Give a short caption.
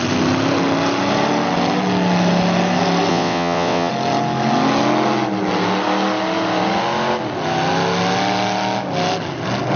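Several demolition derby car engines revving hard at once, their pitches rising and falling over one another, over a steady haze of engine and tyre noise.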